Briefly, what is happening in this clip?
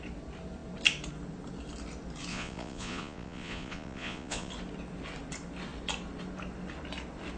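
A person chewing a bite of breaded, deep-fried pork cutlet close to the microphone.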